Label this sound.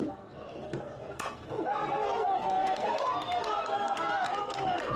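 softball bat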